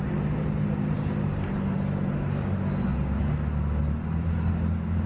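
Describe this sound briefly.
Steady low drone of a cruise ship underway, several low hum tones under an even rushing noise.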